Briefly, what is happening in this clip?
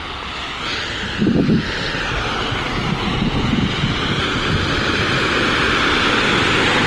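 Cars driving through a flooded street, their tyres pushing a rushing spray through standing water.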